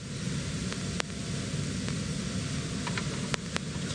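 A steady hiss with a low hum under it, broken by a few short, sharp clicks.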